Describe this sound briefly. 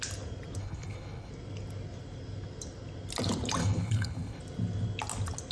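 Water splashing and dripping as a hand rinses peeled taro in a stainless steel bowl of salt water.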